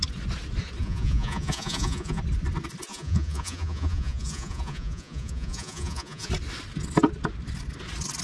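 Hand work on a sheet-steel fuel tank with a razor-blade scraper and a shop rag: irregular small scrapes, rubs and clicks over a low rumble.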